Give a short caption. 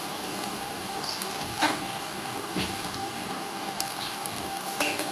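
Egg omelette frying in hot oil in a wok: a steady sizzle, with a fork tapping and scraping against the wok a few times.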